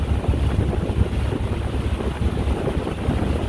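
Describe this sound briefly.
Wind buffeting the microphone over the steady running drone of a powerboat underway.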